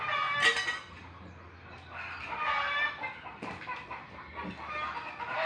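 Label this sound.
chicken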